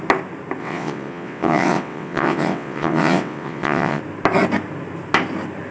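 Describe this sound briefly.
Kitchen knife scraping chopped onion across a plastic cutting board into a bowl: repeated rasping scrapes and light taps of the blade on the board.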